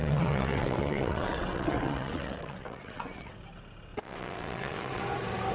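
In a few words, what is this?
truck engine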